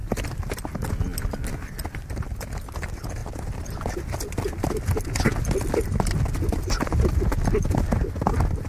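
A ridden horse's hooves clip-clopping on the ground in a continuous gait, with short low vocal sounds in the second half.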